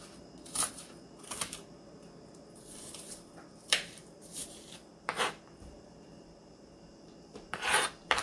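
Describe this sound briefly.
Kitchen knife chopping red onion on a plastic cutting board.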